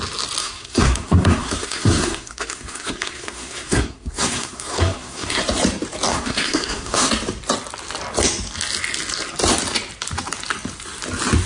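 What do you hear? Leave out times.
Hands kneading and squeezing glossy slime mixed with clay and glitter in a glass dish.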